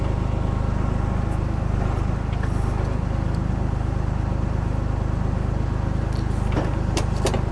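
Tractor engine running steadily, driving the hydraulics of an FTG FB42 timber crane as it swings a log. A few sharp knocks come near the end as the log is lowered onto the trailer load.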